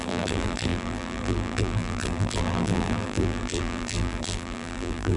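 Sharp metallic clicks and taps, about a dozen at irregular intervals, as a steel cylinder sleeve with its piston is handled and set down into the bore of a Detroit Diesel 6-71 block while the connecting rod is lined up.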